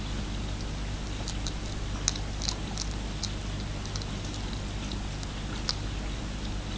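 European hedgehog eating dry food from a tray: faint, irregular crunching clicks as it chews, over the trail camera's steady low hum.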